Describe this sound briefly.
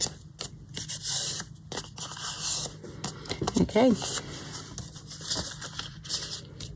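Paper being cut with scissors and handled at a craft table: irregular rustling and crinkling of paper strips with short snips and clicks.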